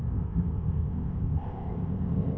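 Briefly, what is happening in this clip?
Track-day car engines revving hard and climbing through the gears, the pitch rising and dropping back at each upshift.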